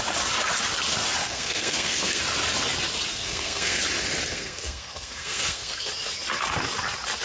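Footsteps on dry leaf litter and bamboo debris, with undergrowth rustling as leafy plants brush past, thinning out in the middle; a single heavier thump about six and a half seconds in.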